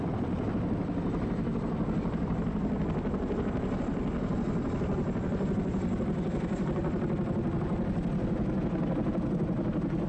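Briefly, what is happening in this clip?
Helicopter rotor and engine noise, loud and steady.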